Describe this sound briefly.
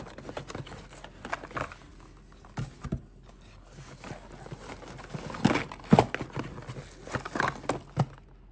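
Small cardboard toy boxes rustling, scraping and knocking together as hands sort through them in a cardboard carton, with clear plastic packing crinkling.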